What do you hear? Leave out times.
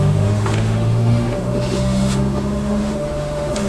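Close-miked chewing and wet mouth clicks of a man eating a grilled asparagus spear.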